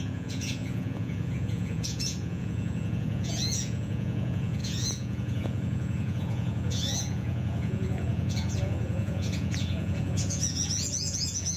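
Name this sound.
songbird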